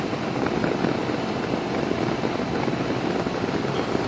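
Can-Am Ryker three-wheeler running at a steady cruising speed, its engine mixed with wind and road noise.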